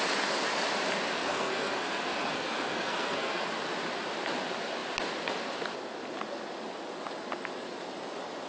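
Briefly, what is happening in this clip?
Steady hiss of falling rain during a thunderstorm, with a few sharp clicks or pops.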